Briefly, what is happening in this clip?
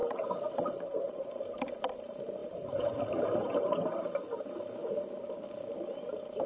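Underwater sound picked up by a submerged camera.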